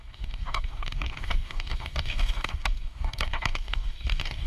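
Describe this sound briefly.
Enduro mountain bike ridden fast down a rough dirt and rock trail: tyres crunching over the ground while the chain and frame rattle with many sharp clicks, over a steady low rumble of wind buffeting the microphone.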